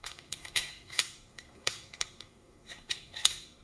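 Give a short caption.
Heckler & Koch SFP9 Match OR 9mm pistol being reassembled by hand: a run of metal and polymer clicks and scrapes as the barrel and recoil spring go into the slide and the slide slides back onto the frame.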